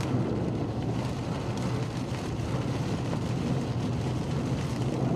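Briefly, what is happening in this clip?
Wind-driven rain beating on a moving vehicle, with a steady hum of road and engine noise.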